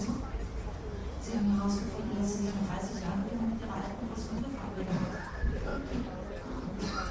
ringo - public viewing: tatort
at sunday evenings, millions of germans are watching Tatort, a very popular crime thriller. more and more it becomes a public event, to go to your favorite pub or club to watch TV.
20 September 2009